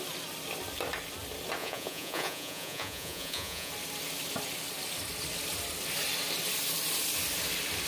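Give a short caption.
Sliced red onions deep-frying in hot oil with a steady sizzle.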